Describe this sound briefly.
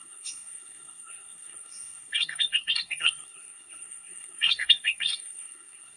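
Caged decoy bulbul singing.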